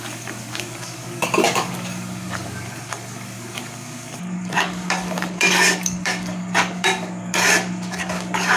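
Metal spatula stirring thick grated-pumpkin halwa in a non-stick kadhai, scraping against the pan in a run of repeated strokes that starts about halfway through. Before that there is a low steady hum and a brief clatter about one and a half seconds in.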